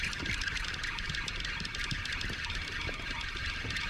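Spinning reel being cranked fast to wind in line, a steady whir with rapid ticking that stops abruptly near the end.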